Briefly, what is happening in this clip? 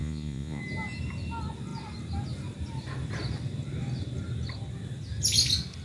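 Small birds chirping and calling in short, high notes.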